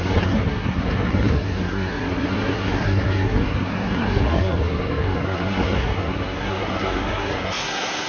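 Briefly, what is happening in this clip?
Creek water rushing over a small spillway and through shallow riffles.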